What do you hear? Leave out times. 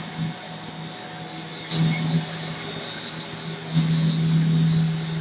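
Snack-food extruder running. Its motors hum steadily under a constant high whine.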